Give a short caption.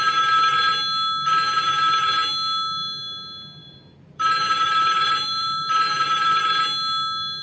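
Retro old-style telephone-bell ringtone from a Samsung Duos mobile phone.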